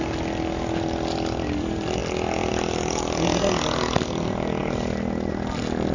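A steady motor drone with an even hum runs throughout, under the rustle of a large canvas tent being unfolded and dragged across the ground. A single sharp click sounds about three and a half seconds in.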